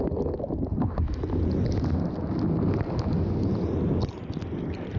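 Strong storm wind buffeting a GoPro's microphone in a heavy downpour, with many sharp raindrop ticks on the camera housing. The gusting eases slightly about four seconds in.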